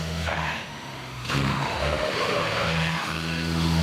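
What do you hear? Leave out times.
Electric Align T-Rex 600 EFL Pro model helicopter spooling up on the ground.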